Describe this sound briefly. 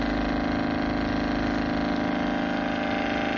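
RecovaPro percussion massage gun running with a steady motor hum.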